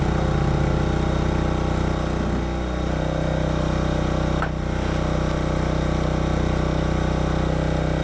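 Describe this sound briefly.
Brute 35-ton log splitter's Briggs & Stratton 7 hp engine running steadily.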